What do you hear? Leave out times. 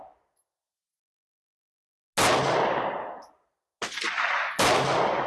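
A 9mm pistol fired in slow single shots.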